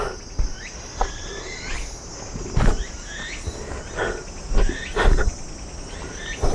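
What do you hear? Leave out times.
Steady high-pitched drone of insects, with irregular knocks and scuffs of footsteps and handling on a rocky trail, and a few short chirps.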